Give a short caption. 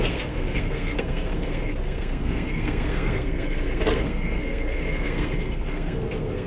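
Water-tanker truck driving over a dirt track, heard from inside the cab: the engine runs steadily under constant rattling and clicking from the cab and loose fittings.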